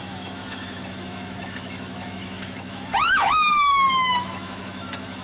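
Rescue truck's siren sounded in one short burst of just over a second: a couple of quick up-and-down sweeps, then a held tone sliding slightly lower before it cuts off. A steady low engine hum runs underneath.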